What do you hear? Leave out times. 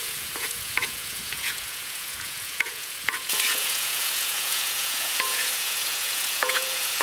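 Meat frying on a hot steel harrow-disc pan over a campfire: a steady sizzle with the wooden spatula scraping and knocking against the steel as the pieces are stirred.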